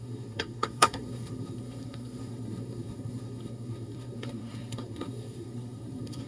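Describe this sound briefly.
Light clicks and taps of hands handling a circuit board and its wiring.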